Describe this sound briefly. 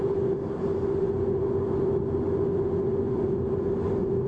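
Steady noise of a car driving at highway speed, heard from inside the cabin: a constant droning hum over tyre and road noise.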